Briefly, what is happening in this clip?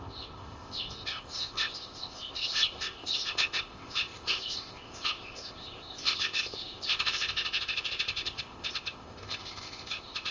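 Eurasian tree sparrows chirping: many short, high chirps in quick runs.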